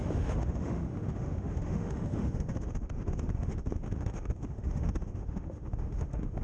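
Wind buffeting a helmet camera's microphone on a moving motorcycle: a loud, steady rumbling noise, with the bike's engine running underneath.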